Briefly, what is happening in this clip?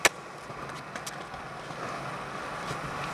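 Skateboard wheels rolling on smooth concrete, broken by sharp clacks of the board hitting the ground: pops and landings of tricks.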